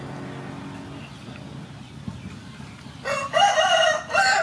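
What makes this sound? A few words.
rooster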